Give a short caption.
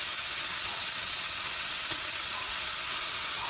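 Breaded chicken breast pieces sizzling steadily in hot oil in a non-stick frying pan on a medium gas flame.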